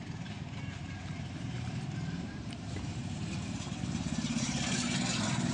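A vehicle engine running somewhere in the background: a low rumble that slowly grows louder toward the end.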